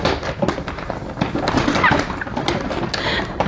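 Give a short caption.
Brown paper bag crinkling and rustling in many quick crackles as two cats scuffle on it.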